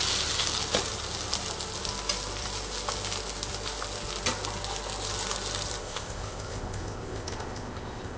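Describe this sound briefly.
Salmon fillets sizzling in hot oil in a non-stick frying pan as they are lifted out with a metal spatula, with a few clicks of the utensils.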